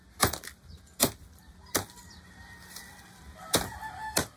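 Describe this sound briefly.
Cleaver chopping through roast pork on a plastic cutting board.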